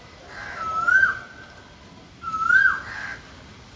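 A bird calling twice, about two seconds apart: each call is a short whistled note that rises and then drops sharply at the end.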